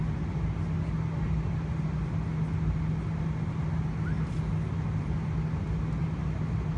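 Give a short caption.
Steady airliner cabin noise at cruise altitude: an even, constant roar of engines and airflow with a steady low hum running through it.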